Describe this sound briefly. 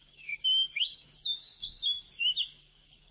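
Oriental magpie-robin (kacer) singing.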